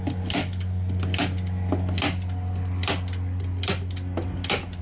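Handheld manual staple gun firing staples through leather into a wooden subwoofer box: six sharp snaps, about one every 0.8 seconds, over a steady low hum.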